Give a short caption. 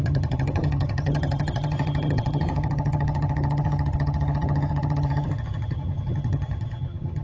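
Motorcycle engine running steadily at low speed, heard close up, over a strong low rumble. Its hum eases off and picks up again a few times.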